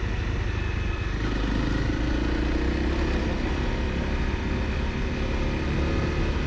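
Honda CRF250L's single-cylinder four-stroke engine running steadily as the motorcycle rides along.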